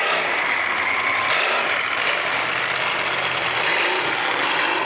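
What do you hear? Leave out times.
Lifted mud-bog trucks on oversized tractor tyres driving through a mud pit, engines revving hard with the pitch climbing and falling over and over.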